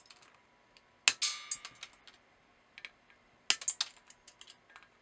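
Wire cutters snipping the excess LED leads off a soldered circuit board: a sharp snap about a second in, another close behind it near four seconds, and a third near the end, with smaller clicks between.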